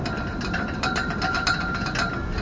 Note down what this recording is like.
Hungary, Balaton Lake, port, wind